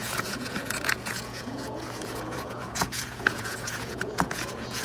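Paper booklets rustling and sliding against each other as they are handled and leafed through, with scattered light ticks and flaps of paper. A faint steady low hum sits underneath.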